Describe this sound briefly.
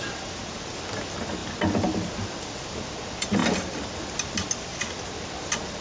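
Steel brackets, bolts and washers of a rake attachment clinking and knocking as they are handled and fitted together.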